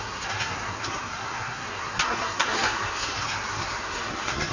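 Terex wheel loader's diesel engine running steadily, with scattered metal clanks and knocks, the loudest about two seconds in and just before the end.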